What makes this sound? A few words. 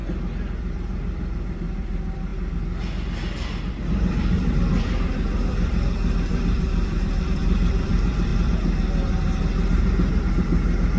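car engine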